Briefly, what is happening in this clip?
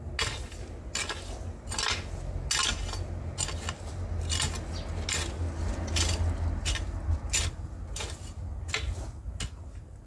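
Garden hoe chopping into dry soil.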